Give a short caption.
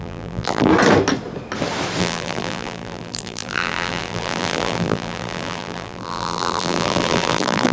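Bedsheets and blankets rustling in several bursts as a person shifts and turns in bed.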